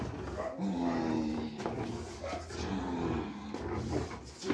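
A bandog growling low in several long stretches while it grips and tugs a plastic-wrapped bite pillow, with the plastic crinkling under its teeth.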